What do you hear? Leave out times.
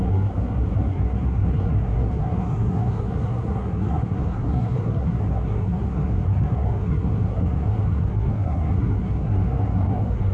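MRT Putrajaya Line metro train running at speed on elevated track, heard from inside the car: a steady, deep rumble of wheels and running gear.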